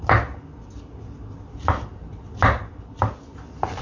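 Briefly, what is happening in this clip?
Knife chopping white button mushrooms on a wooden cutting board.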